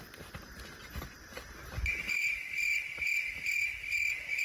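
An insect chirping in short, evenly spaced pulses, about two a second, starting suddenly about two seconds in; before it, only faint knocks and rustling.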